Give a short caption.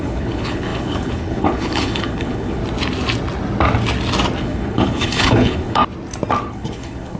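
Wooden pestle pounding and crushing chopped red onion, chili, garlic and peppercorns in a wooden mortar.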